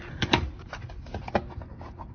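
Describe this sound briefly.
Chef's knife slicing through an onion and striking a wooden cutting board.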